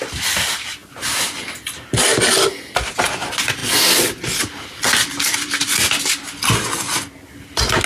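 A cardboard case being opened by hand: irregular tearing and rasping of packing tape and cardboard, with a few sharp clicks and knocks about seven and a half seconds in.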